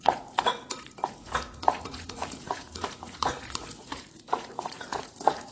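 Wooden chopsticks stirring diced raw salmon in a glass bowl, clicking and clinking against the glass in an irregular patter of about three taps a second.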